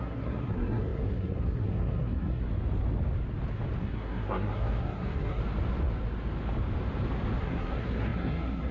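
SUV driving on a gravel track: a steady low rumble of engine, tyres on gravel and wind. About four and a half seconds in comes a brief horn toot.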